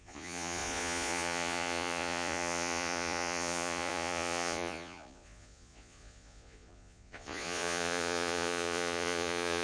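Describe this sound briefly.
Pressure washer's motor and pump running with a hiss of spray from a foam cannon laying soap foam on a car, in three runs.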